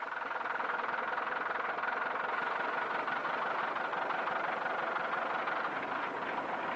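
McCormick-Deering TD-40 crawler tractor's four-cylinder diesel engine running steadily, heard on an old film soundtrack.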